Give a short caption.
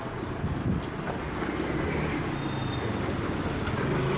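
A car driving past close by.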